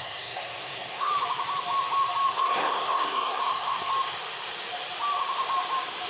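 A bird calling faintly in a fast run of short repeated notes, about five a second and dropping a little in pitch, then a shorter run of the same notes near the end, over a steady faint high hiss.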